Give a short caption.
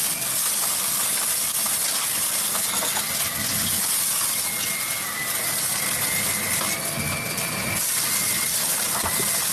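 Shark Rotator upright vacuum running on carpet: a steady motor whine under a constant crunch and rattle of small hard debris being sucked up.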